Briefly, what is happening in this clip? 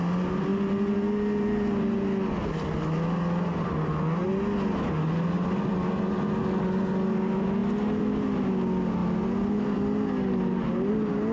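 Ski-Doo snowmobile engine running under way, its pitch rising and falling with the throttle.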